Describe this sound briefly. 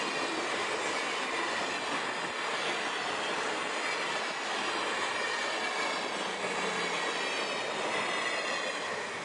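Amtrak passenger train's locomotive horn.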